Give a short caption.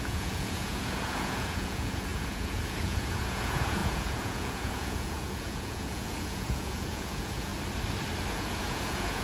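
Water jets of the Agam fountain splashing down into the basin.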